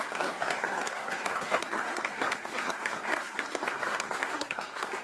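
Audience applauding: many people clapping together in a dense, even patter.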